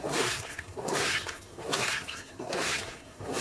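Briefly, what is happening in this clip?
Mueller Energy 8 kg top-load washing machine in its wash cycle, the agitator churning a load of whites back and forth in the water.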